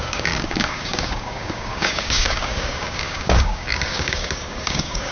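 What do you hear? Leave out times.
Irregular sharp knocks and clatters on a hardwood floor.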